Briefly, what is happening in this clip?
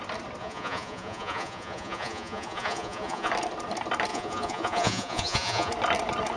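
1914 International Harvester Titan 2½ hp hopper-cooled hit-and-miss engine running, with a rapid, steady mechanical clicking.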